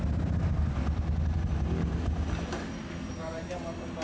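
Supermoto motorcycle engine idling with a steady low pulsing, a little quieter after about three seconds.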